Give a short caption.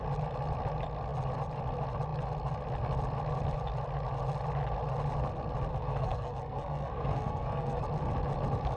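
Steady, unbroken running noise of the small vehicle carrying the camera as it rolls along a concrete path.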